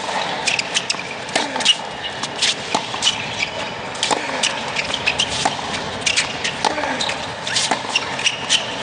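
Tennis rally on a hard court: racquets strike the ball back and forth, a sharp pop about every second and a half, with fainter ticks in between.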